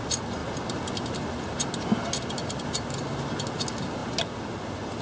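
Scattered small metallic clicks and light rattles of a carburetor's throttle linkage and cable bracket being handled by hand, several close together about halfway through.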